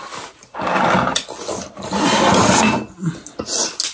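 A person's voice making rough, throaty non-speech noises in two bursts, each about a second long.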